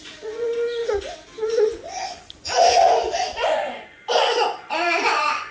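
Young child laughing and babbling in several short bursts.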